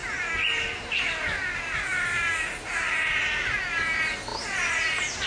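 Male Chiroxiphia manakins calling in three long runs of harsh, overlapping pitched notes, each run opening with falling notes; these are the calls given during their group courtship display on a branch.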